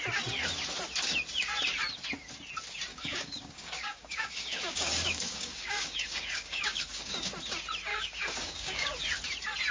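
Nutrias chewing and crunching whole apples, with a steady stream of short, high chirping or clucking calls throughout.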